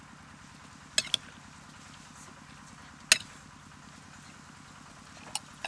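Metal spoons tossing a salad in a glass bowl, clinking against the glass: twice about half a second in, once near the middle, and twice near the end, over a steady low hum.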